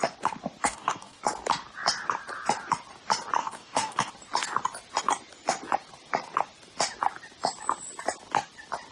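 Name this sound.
horse hooves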